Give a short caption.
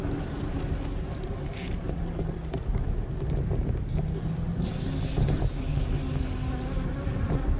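Riding noise from a moving e-bike: steady wind rumble on the microphone with tyre and road noise and a faint steady hum.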